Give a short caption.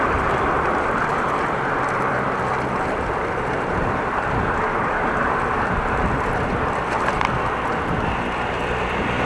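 Wind and road noise on a bicycle-borne action camera's microphone while riding.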